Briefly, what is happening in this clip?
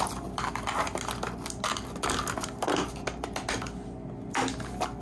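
Fingers and fingernails working at a hard plastic Zuru Mini Brands capsule ball to pry it open: irregular clicks, taps and scrapes of plastic, with light crinkling.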